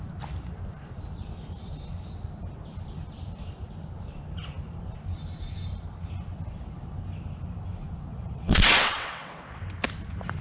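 .22 rifle firing a single shot about eight and a half seconds in: one sharp crack that dies away over about half a second. A small click follows about a second later.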